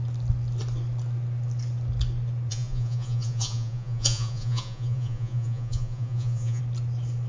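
Someone eating pizza: soft chewing and mouth sounds, and a few short clicks of a fork against the plate. A steady low hum runs underneath.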